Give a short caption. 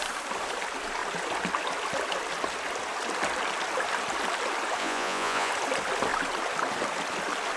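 Shallow rocky creek flowing over stones: a steady, continuous babble of moving water.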